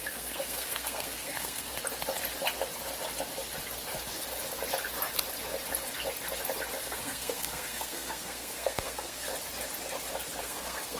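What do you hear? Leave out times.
Aquarium water bubbling and trickling steadily, with many small ticks of splashing and a low steady hum underneath.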